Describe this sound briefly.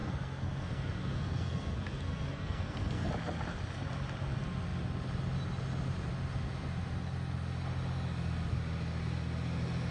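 Heavy diesel engines of a Komatsu PC350LC excavator and a Volvo A25 articulated dump truck running steadily while the excavator digs and loads the truck.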